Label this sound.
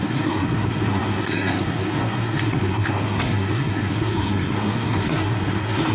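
spatula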